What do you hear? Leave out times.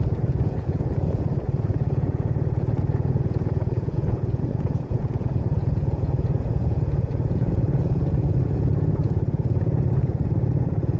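Motorcycle engine running steadily at cruising speed, recorded from on the bike itself.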